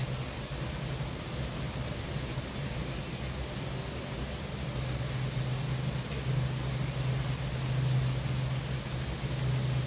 Soundscapes > Nature
Raining, sounds of overhead jet, thunder or wind noises.